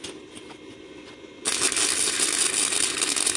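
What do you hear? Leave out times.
Flux-core arc welding on galvanized steel conduit with a Titanium Easy Flux 125.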